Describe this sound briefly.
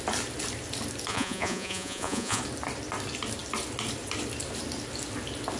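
Scrambled egg and chopped red onion frying in oil in a wok, stirred with a wooden spoon: a light sizzle with frequent irregular knocks and scrapes of the spoon against the pan.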